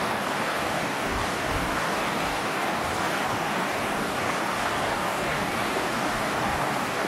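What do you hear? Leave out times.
Rapids of a wide, fast river rushing: a steady, even noise of moving water with no breaks.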